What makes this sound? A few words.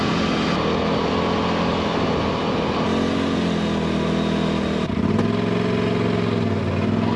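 side-by-side engine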